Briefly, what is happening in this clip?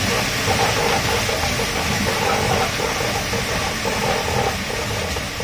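Dog treadmill running with a dog trotting on it: a steady rushing, rumbling mechanical noise with a quick, uneven pulsing.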